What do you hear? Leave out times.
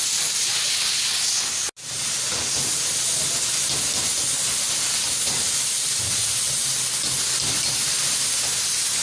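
Steam hissing steadily from a venting pressure cooker.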